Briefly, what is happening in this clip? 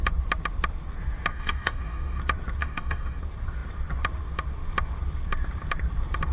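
Wind rumble on a helmet-mounted camera microphone while riding a bicycle, with many light, irregularly spaced clicks and ticks over it.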